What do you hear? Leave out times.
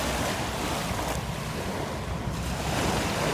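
Outdoor wind rushing over the microphone, rising and falling in gusts, with the choppy water of the Ohio River washing at the bank.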